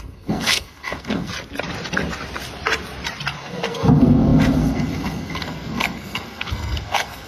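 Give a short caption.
Giant panda chewing bamboo: a run of crisp, irregular cracks and crunches.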